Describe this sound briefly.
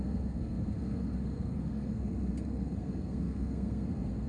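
Steady low cabin rumble of an Airbus A320neo on landing approach: airflow and its Pratt & Whitney PW1100G geared turbofan engines heard from a window seat beside the wing, with a faint steady hum over it.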